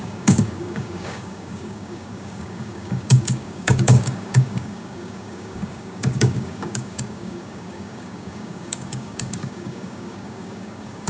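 Computer keyboard being typed on in short clusters of a few keystrokes, with pauses of a second or two between them.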